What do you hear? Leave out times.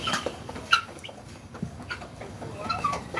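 Farmyard poultry, helmeted guineafowl among them, giving many short clucks and calls, several birds overlapping. Scattered sharp clicks run through it.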